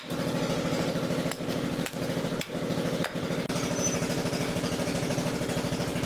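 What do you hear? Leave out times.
Hatchet chopping a block of root wood on a stump.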